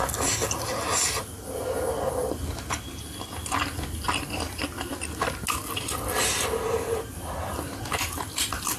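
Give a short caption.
Close-up chewing and biting of roast chicken, with many irregular wet clicks and smacks of the mouth.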